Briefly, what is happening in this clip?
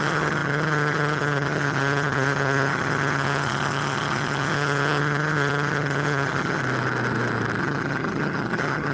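Aprilia RSV1000 Factory's 60-degree V-twin running under way.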